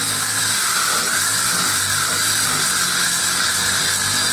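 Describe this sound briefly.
Corded angle grinder with a sanding disc grinding a fiberglass hull down to raw glass: a loud whine with a high abrasive hiss.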